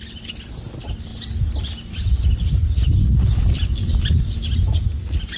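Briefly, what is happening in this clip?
Eurasian tree sparrows chirping repeatedly: many short, high chirps throughout.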